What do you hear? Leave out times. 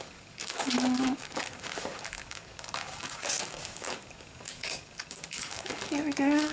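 Clear plastic poster sleeve crinkling as a stack of large paper posters is handled in it.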